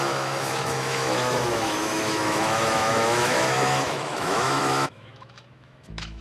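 Chainsaw running loudly, its engine pitch wavering, then cutting off abruptly about four and a half seconds in.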